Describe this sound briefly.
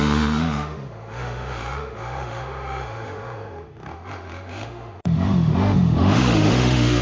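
Racing ATV engines passing close by, revving up and falling back through the gears again and again as the quads accelerate along a dirt trail. The sound changes abruptly several times as one short pass gives way to the next.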